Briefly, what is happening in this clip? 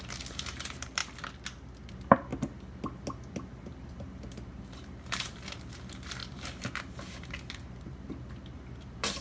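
Plastic Ziploc bag full of hair gel being squeezed and kneaded by hand, its corner cut off, crinkling with scattered small crackles. Four or so louder clicks stand out.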